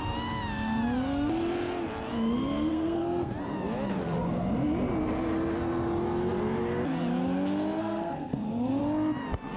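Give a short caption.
Drift cars' engines revving hard and falling back, with tyres squealing as they slide, mixed with the whine of an FPV racing drone's motors. The pitches keep rising and falling throughout.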